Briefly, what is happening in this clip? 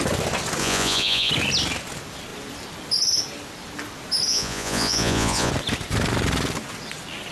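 Small birds calling faintly.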